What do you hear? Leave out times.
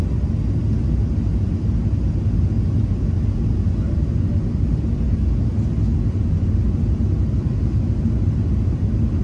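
Steady low rumble of an Airbus A380 in flight, heard from inside the economy cabin: engine and airflow noise.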